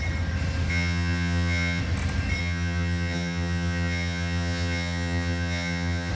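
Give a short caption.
GE P42DC diesel locomotive pulling away at close range, its engine running with a steady low throb.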